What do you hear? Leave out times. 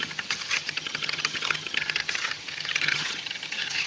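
Stilt feet crunching step after step on a few inches of crunchy, compacting snow, the crunches fading as the walker moves away down the slope.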